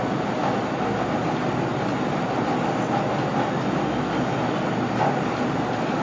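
Steady room noise, an even hum and hiss with a few faint clicks scattered through it.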